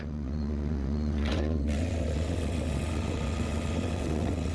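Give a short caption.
Tow truck engine running with a steady low drone and hum.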